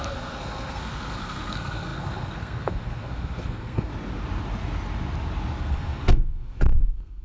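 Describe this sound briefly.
Steady running background, most likely the pickup's 6.4 L Power Stroke diesel idling.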